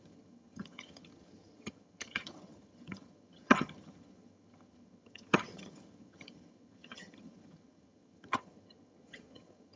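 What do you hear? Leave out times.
A spatula folding whipped egg whites into a grated-carrot batter in a stainless steel bowl.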